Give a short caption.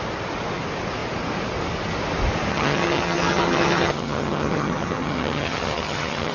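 Sea surf washing onto a sandy beach.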